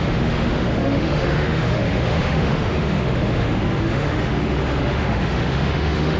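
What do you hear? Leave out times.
Motorcycle engines running steadily, with some rises and falls in pitch from revving.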